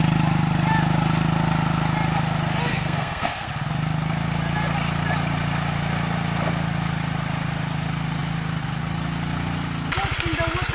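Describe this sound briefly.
Small motor scooter engine running.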